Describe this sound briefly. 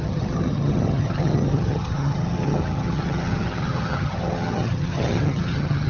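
ATV engine running steadily at low revs while fording a river, with water splashing and rushing around the wheels.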